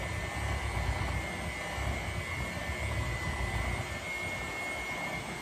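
Electric hand mixer running steadily, beating cake batter, with a thin high whine from its motor over an uneven low churning.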